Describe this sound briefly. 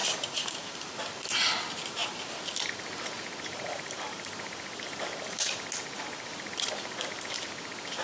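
Foam adhesive dimensionals being peeled off their backing sheet and pressed onto the back of a cardstock panel: an irregular scatter of small sharp clicks and ticks.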